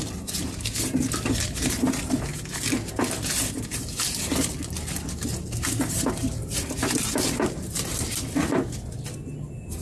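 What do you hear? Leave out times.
Bundled wires of an old wiring harness rustling and clicking as they are pulled out by hand, with sharp knocks now and then.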